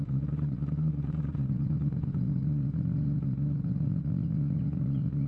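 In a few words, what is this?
car engine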